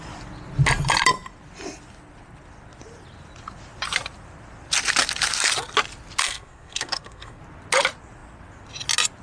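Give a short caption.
Metal clinks, knocks and scrapes of a camping cook set (small pot, stove stand and brass spirit burner) being taken out of a cloth stuff sack and set out on the ground. The knocks come one after another in irregular bursts.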